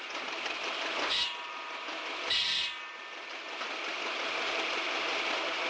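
Large circular buzz saw spinning as it cuts wood, a steady whir that swells louder twice, about a second and a half and two and a half seconds in.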